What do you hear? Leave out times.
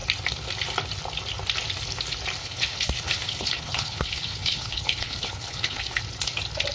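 Sesame-coated chicken mince patties deep-frying in hot oil: a steady sizzle full of small crackling pops, the sesame seeds popping in the oil.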